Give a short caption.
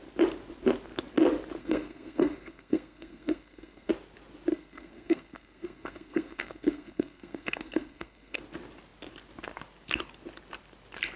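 Close-miked biting and chewing of a slab of Aktobe edible chalk coated in wet chalk paste: wet crunches.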